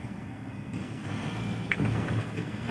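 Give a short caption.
Engine and road rumble heard from inside a moving vehicle, with a few sharp knocks and rattles.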